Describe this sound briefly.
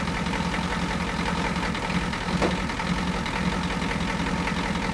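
1992 Ford F-350's engine idling steadily just after a hard cold start.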